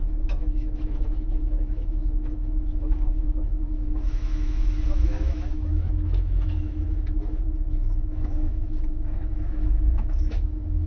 Taking the train in the Clermont-Ferrand station, on a quiet thuesday morning.
Clermont-Ferrand, France